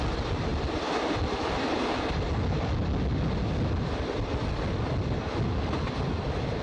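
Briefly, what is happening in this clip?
A 1920s CPH 'Tin Hare' diesel railmotor running along the line, heard from an open side window: a steady engine drone and the wheels running on the rails, with wind on the microphone.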